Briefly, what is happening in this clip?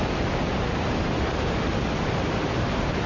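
Steady, deep rushing hiss of radio static with no variation, standing for the cosmic microwave background, the Big Bang's leftover radiation, as heard through a radio antenna's receiver.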